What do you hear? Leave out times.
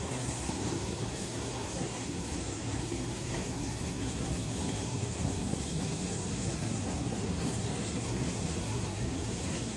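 Freight train of covered hoppers, boxcars and tank cars rolling through a grade crossing.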